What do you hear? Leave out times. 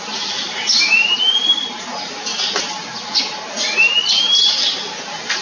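Oriental magpie-robin calling.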